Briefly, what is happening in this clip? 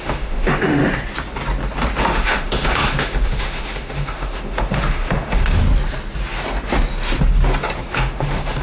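Cardboard box being opened and a hard plastic tool case slid and lifted out of it.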